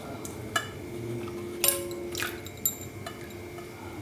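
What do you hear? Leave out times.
Scattered light clinks and knocks, about half a dozen, some with a brief ring, as raw potato sticks and fingers strike the rims of a steel bowl and a glass bowl while the sticks are lifted out of their soaking water.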